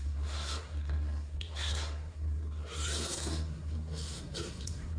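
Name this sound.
eating noodles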